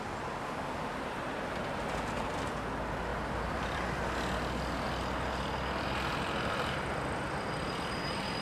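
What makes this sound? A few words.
traffic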